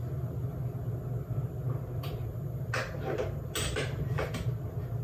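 Metal tongs clicking and knocking against a glass container and a frying pan as raw chicken thighs are laid into the pan. There are a few sharp clicks from about two to four and a half seconds in, over a steady low hum.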